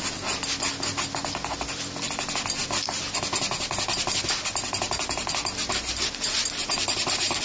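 Coloured pencil scratching on paper in quick, short back-and-forth shading strokes. The strokes are quieter for a moment near the start, then come denser and louder from about two seconds in.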